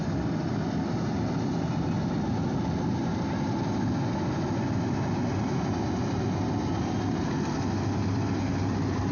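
Banglamark Marksan MS-1200 combine harvester running under load as it cuts standing rice: a steady engine and machinery drone.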